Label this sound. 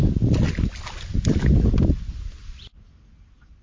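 outdoor ambience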